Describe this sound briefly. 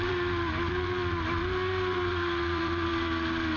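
Yamaha R6 600cc inline-four racing engine heard onboard at high revs, with wind rush on the microphone.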